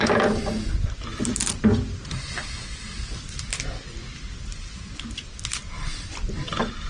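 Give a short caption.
Knife cutting raw armadillo meat away from the front leg and shoulder on a cutting board: soft wet cutting sounds with a few sharp clicks and taps of the blade.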